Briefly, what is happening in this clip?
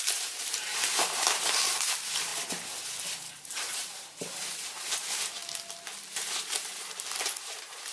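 Plastic bubble wrap, wrapped in a double layer around a parcel, crinkling and crackling as it is pulled off and unwrapped by hand, in an uneven run of rustles and small crackles.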